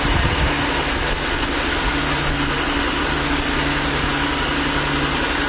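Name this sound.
garbage truck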